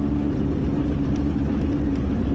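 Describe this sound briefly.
Engines of open-wheel dirt-track race cars running at close range.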